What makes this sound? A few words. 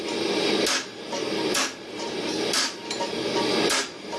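hammer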